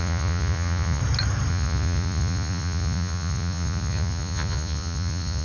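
Steady, faint high-pitched insect chirring, with a few soft clicks as a multimeter test probe is pressed onto the pins of an ignition coil connector.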